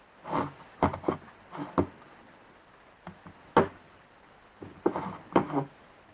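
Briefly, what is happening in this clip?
Handling noise of a machined metal part on a wooden workbench: scattered knocks, taps and rubs in short clusters.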